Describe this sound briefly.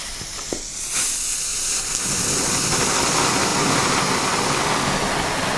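Green Vulcano fountain, a small youth firework, hissing steadily as it sprays sparks.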